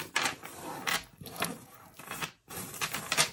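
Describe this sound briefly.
Metal chain being taken out and handled: a run of light clinks and rustles as the fine paperclip-link chain moves.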